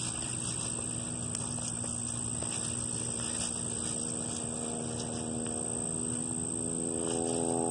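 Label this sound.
hum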